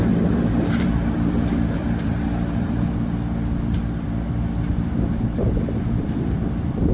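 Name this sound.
combine harvester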